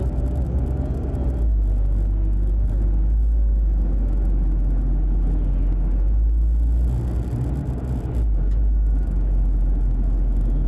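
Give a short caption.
A car being driven, heard from inside the cabin through a windshield-mounted phone: a heavy low road-and-engine rumble, with the engine note rising and falling as the car speeds up and slows.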